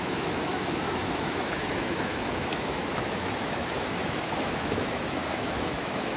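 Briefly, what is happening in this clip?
Shallow, rocky mountain river rushing over stones in white-water rapids: a steady, even wash of running water.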